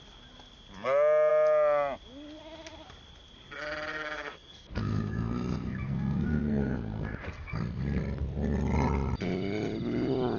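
A wild sheep bleats: one loud call that rises then falls in pitch, then two shorter, weaker bleats. From about five seconds in, a tiger growls in a deep, steady rumble.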